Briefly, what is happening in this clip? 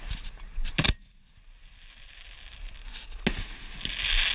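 Fireworks shells fired from mortar tube racks: an irregular series of sharp bangs, some close together.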